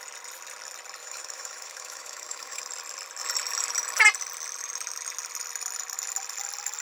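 Vodka pouring through a plastic pour spout into an empty glass wine bottle: a steady trickling hiss whose tone rises slowly as the bottle fills. One short, louder glug comes about halfway through.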